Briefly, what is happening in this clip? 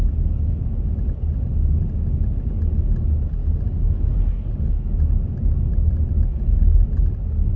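Road noise inside a moving car on a wet road.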